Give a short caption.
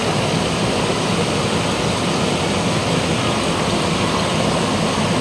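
Hot spring geyser jets spouting steam and hot water from the rocks beside a stream, a steady rushing noise that does not change.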